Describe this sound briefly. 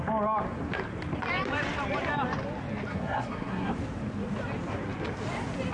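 Scattered voices calling out over a steady outdoor background at a baseball game.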